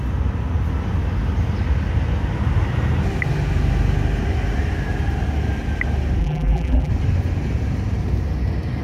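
Steady low outdoor background rumble, with two short, sharp high chirps about two and a half seconds apart.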